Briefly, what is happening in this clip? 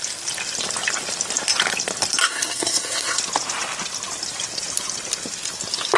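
Steady sizzle of diced potatoes frying in hot oil, with water pouring and splashing as halved pointed gourds are washed by hand in a steel plate. A few sharp knocks.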